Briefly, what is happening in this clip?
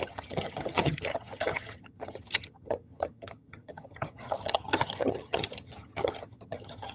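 Plastic shrink wrap being torn and peeled off a sealed trading-card box, with irregular crinkling, rustling and crackling.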